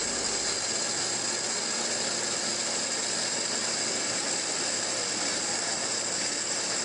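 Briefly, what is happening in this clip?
Yongda CNC stone-machining center's spindle tool grinding into a stone slab: a steady high-pitched whine over a dense grinding hiss.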